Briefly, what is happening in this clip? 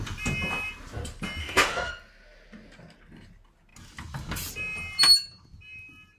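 Bus door warning beeper sounding in repeated short high beeps as the doors of a Dennis Trident double-decker open and close.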